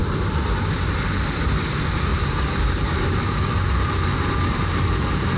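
Passenger train running away into the distance: a steady low rumble under an even, steady high hiss.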